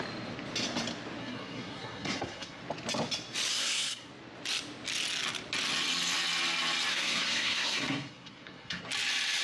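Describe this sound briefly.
Cordless power ratchet driving in a brake caliper bracket's mounting bolts: a few short bursts.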